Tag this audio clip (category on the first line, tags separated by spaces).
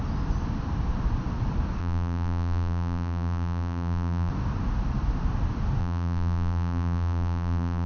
Soundscapes > Nature
phenological-recording nature raspberry-pi